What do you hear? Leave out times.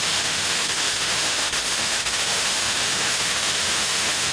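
A large firecracker roll going off, so loud.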